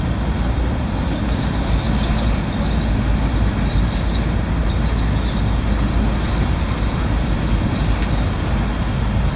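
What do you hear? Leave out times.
Steady low rumbling background noise.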